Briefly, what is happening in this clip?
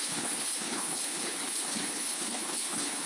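Large 1933 Burmeister & Wain diesel engine running steadily.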